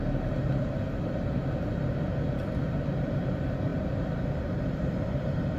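Steady low vehicle rumble heard from inside a car's cabin, even throughout with no distinct events.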